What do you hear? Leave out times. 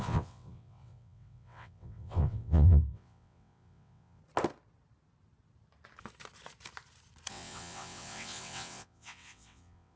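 A string of household kitchen sounds: sharp knocks and heavy thumps, with two stretches of steady rushing noise, the later one a kitchen tap running into a bowl in a stainless sink. Short silent gaps fall between the pieces.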